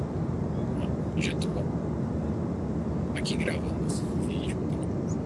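Steady low drone of an airliner cabin in flight, from engine and airflow noise.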